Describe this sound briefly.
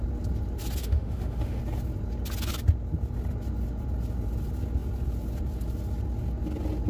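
A cloth rag wiping and scrubbing the plastic inside of a refrigerator, with a few short scrapes of the cloth, over a steady low hum.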